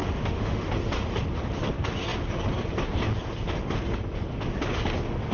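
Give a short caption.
Ban Laem–Mae Klong line train running, its wheels clattering over old, poorly maintained track, heard from an open window of the moving carriage.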